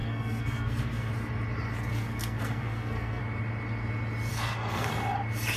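Steady low machine hum with a thin high whine over it, with brief rustling from the phone being handled near the end.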